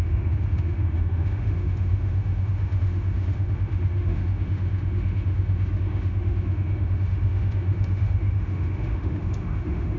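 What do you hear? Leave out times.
Steady low rumble of a Class 390 Pendolino electric train running along the line.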